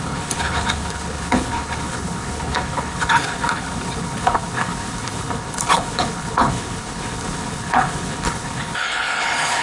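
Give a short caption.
Scattered sharp clicks and snips of side cutters trimming component leads on a turret board, with small taps of metal tools against the board.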